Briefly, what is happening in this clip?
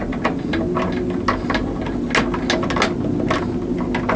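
Scattered small clicks and taps of needle-nose pliers working the metal hose clamps and fuel hose among the engine parts.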